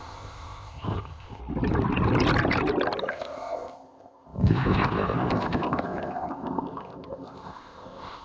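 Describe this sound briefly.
Scuba diver breathing through a regulator underwater.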